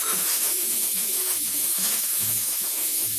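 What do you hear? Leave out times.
Boiled potato pieces sizzling in hot oil and spices in a kadhai while a spatula stirs them.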